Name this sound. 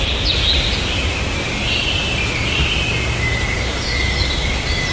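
bird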